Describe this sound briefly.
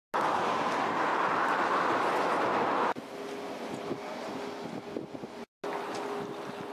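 Railway sounds in short clips cut together.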